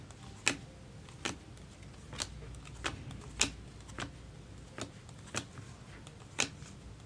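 Topps Chrome baseball cards being flipped one at a time through a stack: faint, sharp clicks at a steady pace, roughly one every two-thirds of a second.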